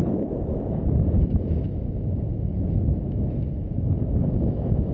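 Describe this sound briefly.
Wind buffeting the camera's microphone.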